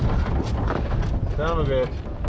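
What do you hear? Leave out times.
Sandrail engine running as the car drives over a rough trail.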